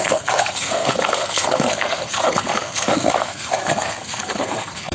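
Footsteps wading through shallow, muddy paddy-field water, with an irregular splash and slosh at each step.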